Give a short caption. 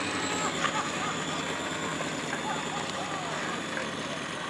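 Electric drive motor of a radio-controlled Tito Neri model tug boat running on the water: a thin whine whose pitch slowly rises and falls, over steady outdoor background noise.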